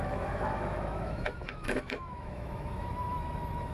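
Honda Gold Wing's flat-six engine running at low road speed, with wind and road noise. A quick run of four sharp clicks comes about one and a half seconds in, then a steady whine.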